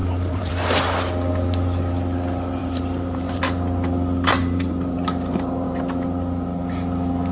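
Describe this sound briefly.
An engine running at a steady low hum.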